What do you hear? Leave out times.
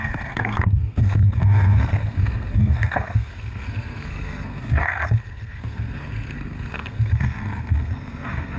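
A fishing boat on open water: uneven low rumbling and buffeting on the microphone with water noise.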